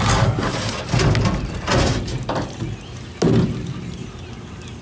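A series of five or so sudden knocks and thumps, each trailing off quickly; the loudest comes about three and a half seconds in.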